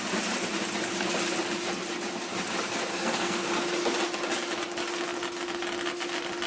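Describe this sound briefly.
Fluorite stones rattling and clattering continuously as they pour through an optical color sorter machine, over a steady machine hum.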